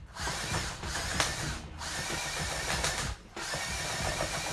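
Power drill with a step drill bit cutting through the plastic case of a portable turntable, the motor running in spurts with three brief stops as the trigger is let off and squeezed again.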